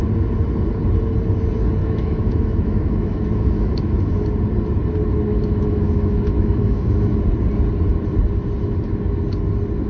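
Boeing 737 MAX 8 taxiing, heard from inside the cabin: a steady low rumble from its CFM LEAP-1B engines at taxi power and the aircraft rolling along the taxiway, with faint steady tones above it.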